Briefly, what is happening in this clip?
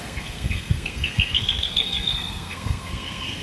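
Birds chirping and trilling, picked up by the Sony ZV-E10's built-in microphone with no windscreen fitted.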